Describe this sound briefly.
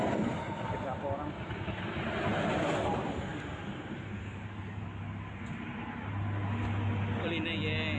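Highway traffic passing close by on a toll road.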